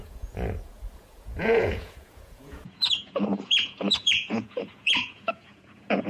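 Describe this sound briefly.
Animal calls: a run of short, low grunts in quick rhythm.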